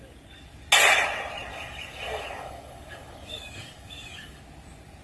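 A single 9mm pistol shot from an SCCY CPX2 about half a second in, with a sharp crack that dies away over about half a second. Faint chirping calls follow a couple of seconds later.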